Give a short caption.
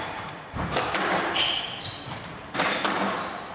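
Squash rally on a glass court.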